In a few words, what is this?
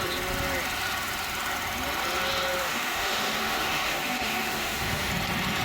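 sheep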